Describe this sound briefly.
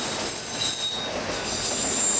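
Autorack freight cars rolling past close by: a steady rumble of steel wheels on rail.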